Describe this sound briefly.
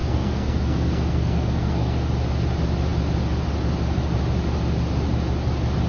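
Sakurajima car ferry's engines and propellers running in a steady low drone while the ship manoeuvres into its berth, churning the water under the bow.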